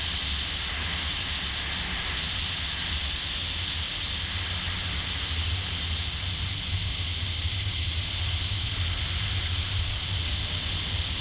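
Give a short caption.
Car driving at track speed, heard from a hood-mounted camera: a steady rush of wind over the microphone with a low engine and road rumble underneath.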